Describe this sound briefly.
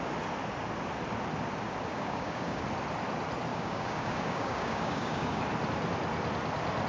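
Road traffic: a queue of lorries and cars idling and creeping forward, a steady rumble of engines and road noise.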